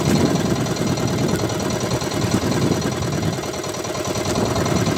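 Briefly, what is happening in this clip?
Small outrigger fishing boat's engine running steadily under way, a rapid, even low thudding that holds the same pace throughout.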